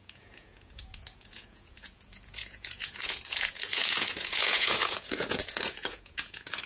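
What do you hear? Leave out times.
Packaging crinkling and tearing as a small stack of designer paper cards is unwrapped by hand.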